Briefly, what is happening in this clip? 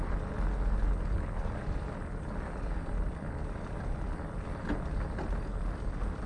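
Steady low rumble of a Trek Farley 5 fat-tire bike rolling at walking pace, its 5-inch tyres running over a cracked paved trail, with a few faint ticks.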